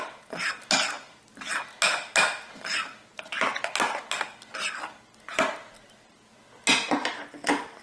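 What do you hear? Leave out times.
A spoon stirring thick mango custard in a bowl, clinking and scraping against the bowl in quick, irregular strokes, with a couple of brief pauses.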